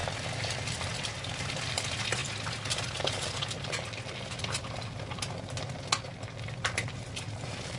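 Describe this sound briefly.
Eggs sizzling and crackling in hot oil in a non-stick frying pan, with a wooden spatula scraping and knocking against the pan as they are broken up and stirred.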